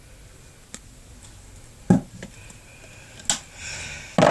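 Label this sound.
paper handling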